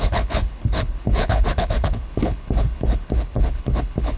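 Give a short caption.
Colored pencil scratching on paper in quick, repeated short strokes.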